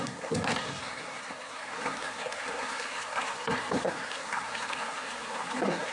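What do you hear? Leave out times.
Canoe on the water.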